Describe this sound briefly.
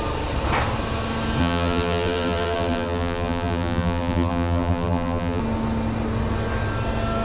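Fairground ride's drive machinery running with a steady hum and rumble as the ride gets moving.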